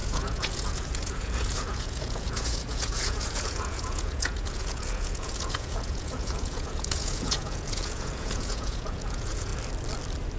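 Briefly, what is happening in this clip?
Close-up eating sounds: chewing and lip-smacking on roast chicken, scattered short wet clicks, over a steady low hum.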